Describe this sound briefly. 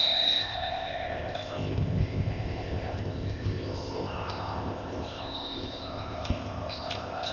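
Indoor volleyball play echoing in a large hall. Several sharp hits and bounces of the ball come at intervals, with short high squeaks of shoes on the wooden court at several points and players' voices in the background.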